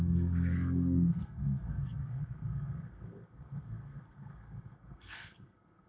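Toyota Fortuner's engine and road noise heard from inside the cabin: a steady low drone that drops away about one and a half seconds in as the car eases off behind traffic, then a softer rumble that fades. A brief hiss comes near the end.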